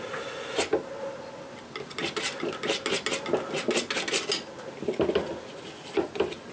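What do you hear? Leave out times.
Painting knife scraping, tapping and clicking against the palette as oil paint is picked up and mixed, in irregular strokes.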